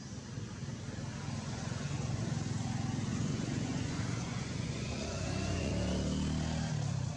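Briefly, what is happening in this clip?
A motor vehicle's engine passing nearby.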